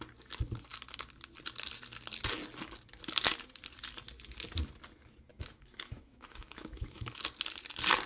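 Foil trading-card pack wrappers crinkling and being torn open by hand, in irregular crackles with a handful of louder ones.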